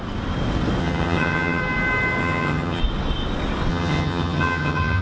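Street traffic noise with car horns honking: one long honk, then two shorter ones.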